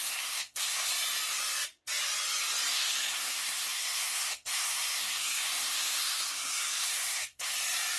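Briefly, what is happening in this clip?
Compressed-air underseal gun spraying Upol Gravitex stone-chip coating from its bottle, a loud hiss.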